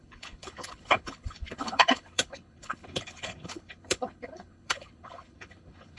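Dishes and utensils clinking and knocking against each other and the sink as they are handled and washed: an uneven string of sharp clatters.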